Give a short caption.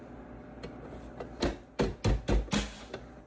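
Hand-pressed vegetable chopper dicing red bell pepper: the plastic lid is slammed down through the blade grid in two quick runs of about five sharp clacks.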